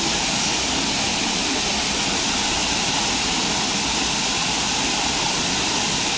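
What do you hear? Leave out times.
Steady rushing of a small cascade of river water spilling over a low sandbag weir, unchanging throughout.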